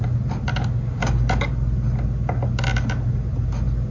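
Light, irregular clicks and taps of hands handling clear plastic alignment gauge plates on an RC truck, over a steady low hum.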